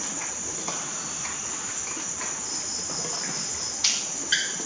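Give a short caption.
Eating sounds: scattered small clicks and crunches of chewing and handling food.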